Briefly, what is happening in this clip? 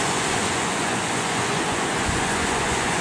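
Steady wash of ocean surf, an even rushing noise with no breaks.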